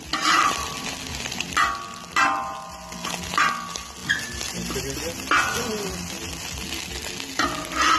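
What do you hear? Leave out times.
Metal spatula scraping and clanking against a steel plow-disc cooker while hash browns, eggs and bacon sizzle on it. About six sharp scrapes and clanks, some with a short metallic ring, over the steady sizzle.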